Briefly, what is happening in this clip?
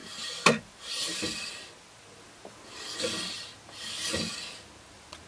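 The carriage of a Motion Slider 36" friction (non-bearing) camera slider is being pushed back and forth along its rail, a soft rubbing hiss with each stroke. There are about nine strokes, with a few sharp clicks between them.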